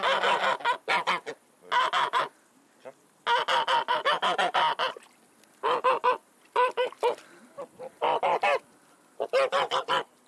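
White domestic geese honking loudly, in repeated bouts of rapid honks separated by short pauses.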